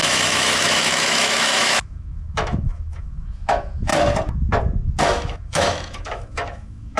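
Hands-on work at an old Pushmatic electrical panel: a steady noise for about two seconds that starts and stops sharply, then about seven sharp knocks and clunks at uneven intervals.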